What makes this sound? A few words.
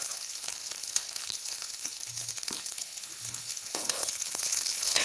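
frying food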